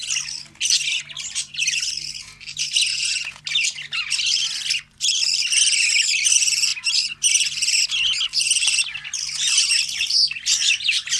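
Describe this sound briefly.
Budgerigars chirping and squawking in a dense, continuous chatter of short high calls.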